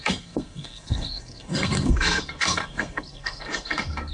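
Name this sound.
hand tools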